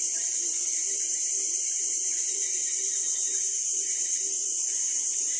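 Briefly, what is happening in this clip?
Steady, shrill chorus of insects, an unbroken high-pitched drone.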